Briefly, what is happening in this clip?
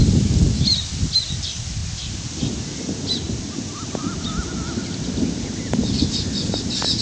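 Weaver birds at their nesting colony chirping: a steady run of short high chirps.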